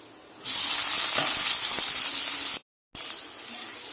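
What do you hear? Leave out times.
Oil sizzling in a kadai as whole spices and chopped onions fry, with a spoon stirring and scraping in the pan. The sizzle breaks off and restarts several times, loud in some stretches and quieter in others.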